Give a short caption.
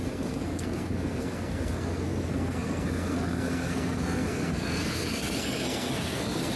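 Steady low outdoor rumble of street noise with wind on the microphone.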